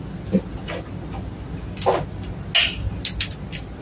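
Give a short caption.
Scattered clicks and knocks of objects being handled at a desk.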